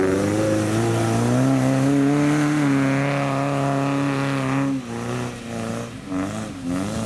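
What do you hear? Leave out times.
1994 Toyota pickup's engine revving hard while spinning through mud, its pitch climbing and dropping again and again.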